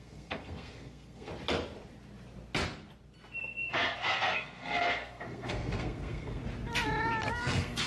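Front-loading laundry machine door shut with two sharp knocks, a short beep from its control panel, then the machine starting with a steady low hum. A cat meows several times, with a clear run of meows near the end.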